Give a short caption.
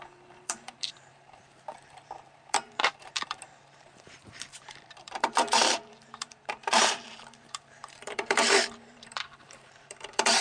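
Hand work on a gas furnace's valve and wiring: scattered sharp clinks and clatters of small metal parts and tools, several of them loud and ringing briefly.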